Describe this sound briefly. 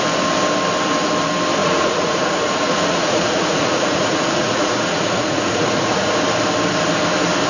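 Steady drone of industrial machinery running, with several held hum tones and a hiss over it.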